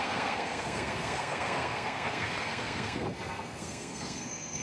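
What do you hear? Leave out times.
Freight train of loaded flat wagons rolling steadily past, with a continuous rumble of wheels on the rails.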